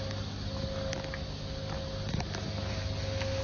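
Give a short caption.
A steady low hum with a few faint clicks and scrapes, the background sound of a large indoor hall.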